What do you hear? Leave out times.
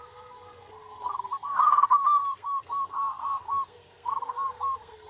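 Zebra dove (local perkutut) cooing persistently.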